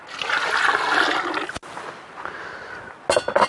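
Water poured from a bowl into a steel stockpot of chicken soup, splashing for about a second and a half. A little past two and a half seconds in come two sharp clangs.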